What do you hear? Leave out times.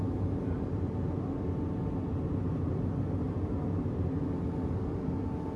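Electric motors of a Krüsi CM 40 log-home milling machine running steadily, giving a continuous hum with faint whining tones.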